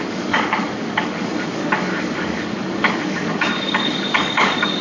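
Chalk tapping and scratching on a chalkboard as a word is written: a string of sharp clicks at uneven intervals. A faint, high, steady whine comes in about two-thirds of the way through.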